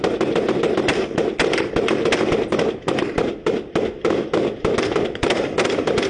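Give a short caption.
Rifle fire from a ship's rail at an approaching pirate skiff.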